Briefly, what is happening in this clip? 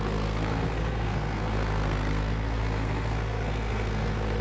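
Farm tractor engine running steadily while pulling a plow through sod.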